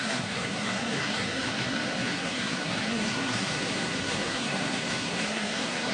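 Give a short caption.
Freight train cars rolling past at speed: a steady rumble and clatter of steel wheels on rail.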